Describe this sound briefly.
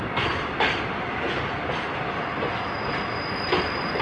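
A slow freight train being shunted by a DD51 diesel locomotive rolls past: steady rumble of container flat wagons with irregular clacks of wheels over rail joints.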